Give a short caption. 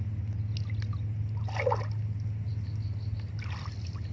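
Shallow muddy water splashing and sloshing as a wader steps through it and dips a woven bamboo fish trap.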